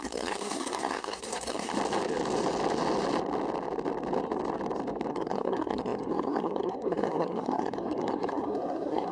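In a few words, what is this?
speedboat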